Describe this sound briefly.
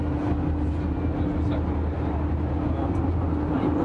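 Funicular railway car running down its track, heard from inside the car: a steady rumble with a constant mid-pitched hum.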